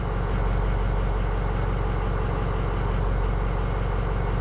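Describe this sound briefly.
Pickup truck engine idling steadily while a trailer is hitched to it.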